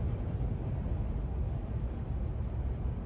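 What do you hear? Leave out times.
Road noise inside a car's cabin at highway speed: a steady low rumble.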